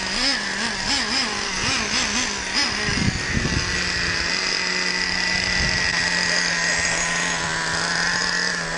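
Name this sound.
RC car engine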